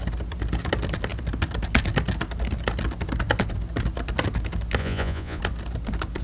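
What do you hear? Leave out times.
Typing on a Corsair K83 wireless keyboard's low-profile scissor-switch keys: a quiet, fast run of light key clicks with a few short gaps. It is the standard sound of a scissor mechanism.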